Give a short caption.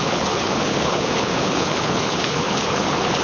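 Steady rain on a moving truck's cab, heard from inside: an even hiss with a few faint ticks of drops striking.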